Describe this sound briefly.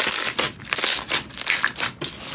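Slime being squeezed, stretched and poked by hand, giving crinkly, crackling squishes.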